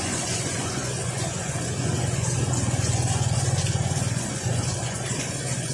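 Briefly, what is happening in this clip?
Heavy rain falling steadily on a wet street, a constant hiss.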